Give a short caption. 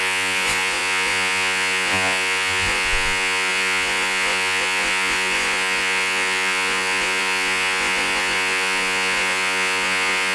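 Electric kettle heating water.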